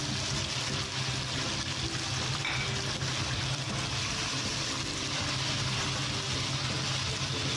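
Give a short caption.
Chopped tomatoes sizzling in hot oil with cumin seeds and curry leaves in a karahi.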